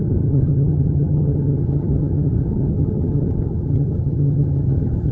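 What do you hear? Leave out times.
Cabin sound of a 2009 Land Rover Freelander 2 TD4 driving on a paved road: the 2.2-litre diesel engine and tyres make a steady low drone.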